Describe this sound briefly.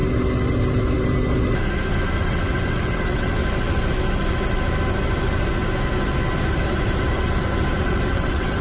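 Helicopter turbine and rotor running loud and steady.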